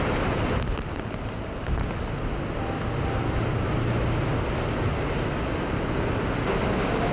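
Typhoon wind and torrential rain making a steady, dense rushing noise. There are a few sharp knocks about half a second in and two more around one and a half seconds in. The noise gets a little louder near the end.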